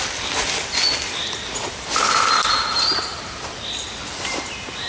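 Outdoor woodland ambience with birds giving short high calls now and then. A little past two seconds in, a louder stretch of rustling ends in a sharp click, in time with chicken drumsticks being handled on a wire grill basket.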